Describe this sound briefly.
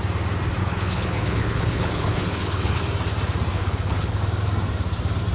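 John Deere tractor engine running steadily under load, pulling a Case IH LB334 large square baler as the rig passes close by, with the baler's machinery running along with it; a steady low hum.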